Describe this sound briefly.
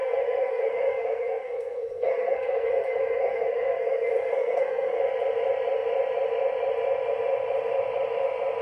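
The MTH O-scale FP45 model diesel locomotive's onboard sound system plays a steady diesel engine rumble through its small speaker.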